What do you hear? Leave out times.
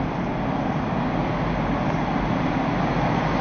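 A Bombardier Toronto Rocket subway train pulling into a station platform.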